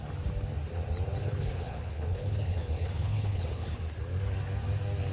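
A run of repeated rising-and-falling animal calls, each a short arched call, coming about once or twice a second over a steady low rumble.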